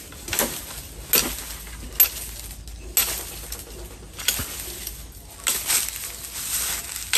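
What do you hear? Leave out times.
Machete blade chopping a thin bamboo stick.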